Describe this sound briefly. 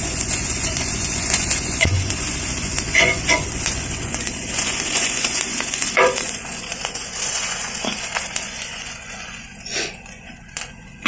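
Small whole prawns frying in oil in a black pan: a steady sizzle, with the scrapes and taps of a metal spatula stirring them.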